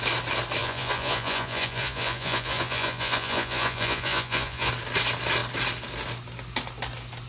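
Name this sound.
rune tiles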